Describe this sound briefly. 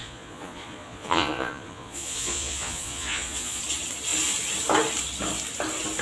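Chopped garlic sautéing in hot oil in a nonstick wok.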